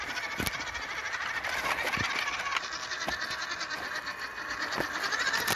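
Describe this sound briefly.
Electric motor and gearbox of a WPL C24-1 RC crawler truck running with a high whine that wavers in pitch, with scattered clicks of its tyres crunching over stones.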